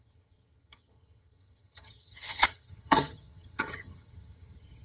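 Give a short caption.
Handling of a tape measure and pencil on a 2x4 board: faint clicks and taps.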